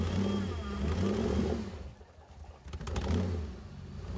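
Off-road 4x4 engine revving in repeated surges, dropping back about two seconds in. A quick rattle of clicks comes just before another short rev near three seconds, and the revs rise again near the end.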